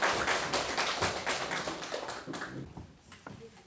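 A small audience clapping, the applause fading out about three seconds in.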